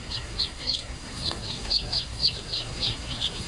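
Newly hatched chicks peeping: a steady run of short, high peeps, about four a second, with a brief pause about a second in.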